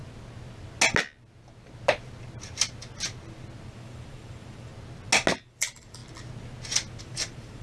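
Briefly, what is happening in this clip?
Chinese airsoft M9 pistol firing single shots, each a sharp snap, with lighter clicks in between. The four loudest snaps are spread out.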